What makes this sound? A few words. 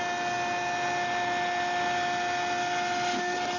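vacuum cleaner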